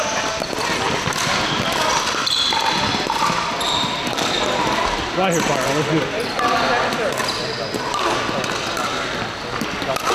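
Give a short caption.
Pickleball paddles popping against the hard plastic ball, with the ball bouncing on the hardwood floor, as sharp knocks at irregular intervals. They come from several courts at once, mixed with players' voices in a reverberant gym.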